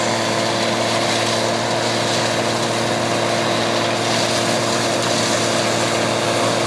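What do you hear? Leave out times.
Combine harvester running steadily while cutting and threshing soybeans, its engine and machinery growing gradually louder as it approaches.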